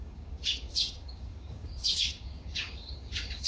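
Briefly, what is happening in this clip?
Small songbirds calling around a seed feeder. High chirps run throughout.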